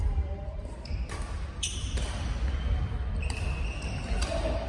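Badminton rally: racket strings smacking a shuttlecock, five sharp hits about a second apart, with brief shoe squeaks on the wooden court floor and a steady low rumble underneath.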